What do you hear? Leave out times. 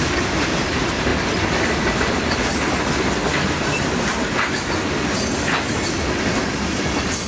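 Covered hopper cars of a freight grain train rolling past, the wheels clacking over the rail joints.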